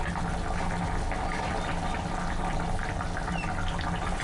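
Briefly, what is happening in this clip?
Cucumber curry with added water bubbling steadily in a metal kadai on a gas stove as it comes up to the boil.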